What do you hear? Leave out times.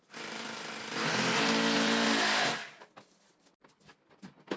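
A power tool running in separate bursts.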